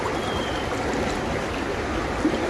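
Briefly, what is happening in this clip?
Shallow creek water running over rocks in a riffle: a steady, even rushing. A few faint short high chirps sound now and then on top.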